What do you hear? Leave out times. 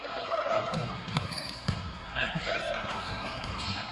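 Basketball game in a gymnasium: a basketball dribbling on the hardwood floor among the shouts and chatter of players and spectators, echoing in the hall.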